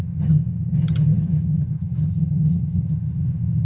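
A steady low hum with a single sharp thump about half a second in, followed by a few clicks.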